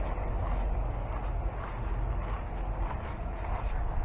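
Footsteps rustling through tall grass, over a steady low rumble.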